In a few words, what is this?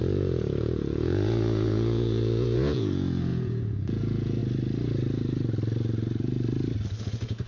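motorcycle engine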